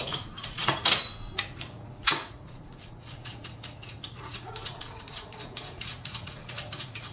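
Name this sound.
bearing puller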